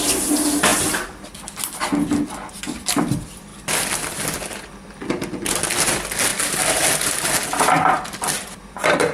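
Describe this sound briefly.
Kitchen prep sounds.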